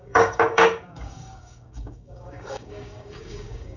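A glass jar set down on a stone countertop with two sharp, ringing clinks close together, then softer knocks and clatter as a serving plate is laid on a wooden board.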